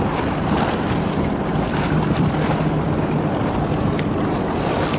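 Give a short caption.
Harbour tug passing close, with a steady low engine drone and the wash of water along its hull, mixed with wind on the microphone.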